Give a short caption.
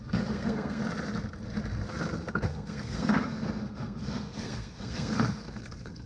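Crushed ice crunching and shifting as fish are pushed down into it in a boat's fish box, over a steady low hum.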